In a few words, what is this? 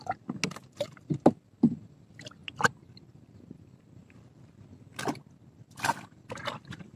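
fish handling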